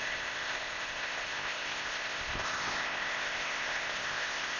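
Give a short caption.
Ford Transit minibus diesel engine idling steadily with the bonnet open.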